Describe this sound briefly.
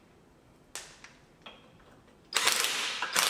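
Impact wrench rattling lug nuts off a car wheel in three bursts, each fading as the nut spins free.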